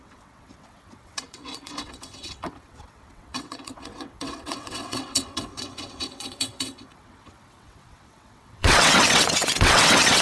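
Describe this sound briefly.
Steel hex nuts and a washer being turned by hand on a threaded rod, with small metallic clinks and rattling as the nuts run along the threads and parts touch the steel table.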